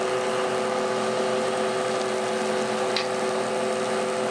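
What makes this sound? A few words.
electric motor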